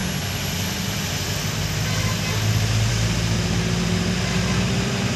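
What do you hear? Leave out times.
Truck cab interior while driving: the engine runs steadily under road noise.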